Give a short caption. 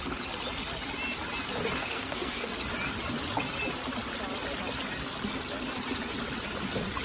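Shallow water running and trickling steadily through the stone channels of a playground water course.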